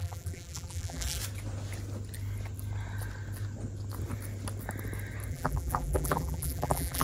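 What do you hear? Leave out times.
Shih Tzu biting and chewing a piece of crispy fried chicken: irregular crisp crunches and bites, over a steady low hum.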